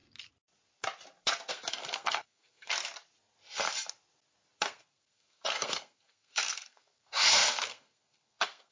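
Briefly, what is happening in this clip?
Food-preparation sounds.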